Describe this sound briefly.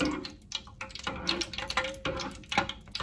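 Fine-mesh skimmer swept through a pan of hot frying oil, the oil sloshing and dripping off the mesh in faint, irregular splashes, as leftover bread crumbs are skimmed out after frying.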